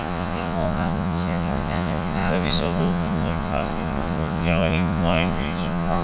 United States, California, Healdsburg, Warnecke Ranch - 3 canoos passing by on the russian river
tascam dr-100